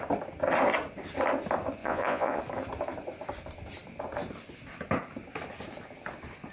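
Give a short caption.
Mini goldendoodle puppies playing, their paws and claws tapping and scuffling on a hardwood floor as they tug at a towel.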